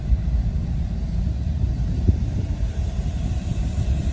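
Low, steady rumble of a truck engine as a light truck loaded with sugarcane comes round a bend towards the listener, with a couple of short knocks, one about halfway through and one near the end.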